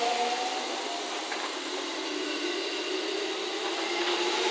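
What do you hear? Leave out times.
JR West 207 series electric multiple unit accelerating away from the platform.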